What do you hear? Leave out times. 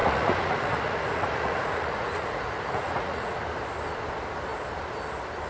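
Diesel train passing on the line.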